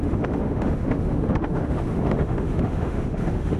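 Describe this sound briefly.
Steady low road rumble and wind buffeting the microphone from a moving vehicle, with passing city traffic around it.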